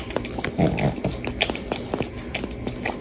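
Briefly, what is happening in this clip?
Macaque grooming a person's face up close: a quick, uneven run of soft clicks and smacks from its lips and fingers picking at skin and hair.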